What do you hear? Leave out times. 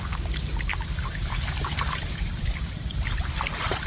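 Hands groping and sloshing in shallow muddy paddy water among rice stalks, making small scattered splashes and trickles over a steady low rumble.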